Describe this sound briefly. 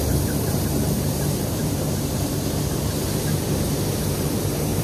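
Old Allis-Chalmers combine harvester running while cutting wheat: a steady engine drone with the threshing machinery, and a squeak from somewhere in the machine.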